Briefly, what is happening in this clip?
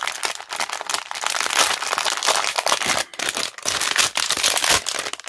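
Clear plastic packaging bags of satin ribbon bows crinkling as hands squeeze and shift them: a dense run of irregular crackles.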